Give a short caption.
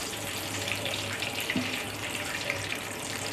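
Spices, nuts and raisins sizzling in hot oil in a nonstick frying pan, a steady crackling fry as a spatula stirs them, over a low steady hum.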